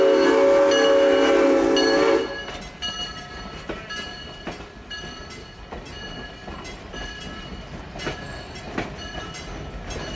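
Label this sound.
steam train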